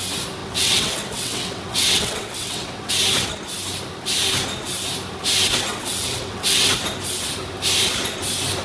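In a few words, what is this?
paper bowl machine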